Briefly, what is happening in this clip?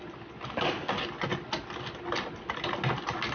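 Irregular small clicks, taps and scrapes of a wire being worked into a brass screw terminal on a plastic switchboard.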